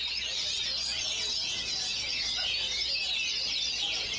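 Many caged oriental magpie-robins (kacer) singing at once: a dense, continuous tangle of fast, high chirps and whistles.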